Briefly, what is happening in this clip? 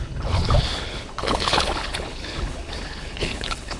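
Steady wind and water rumble on the chest-mounted microphone, with short splashes and rattles as a small largemouth bass is reeled in on a baitcasting reel and thrashes beside the boat.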